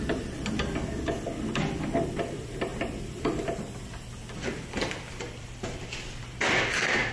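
Light irregular clicking from the handwheel mechanism on a Graule ZS 170 N console saw's head as it is turned by hand. Near the end come two short, loud hissing bursts.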